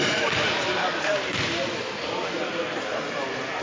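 A basketball bounced a few times on a hardwood gym floor, each bounce a sharp slap with a short echo in the large hall: the free-throw shooter dribbling before his shot, with voices in the background.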